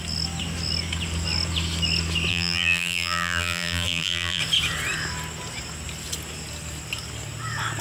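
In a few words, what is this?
crow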